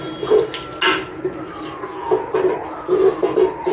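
Wooden spoon stirring a wet beef curry in an aluminium pressure cooker, with soft scrapes and knocks against the pot.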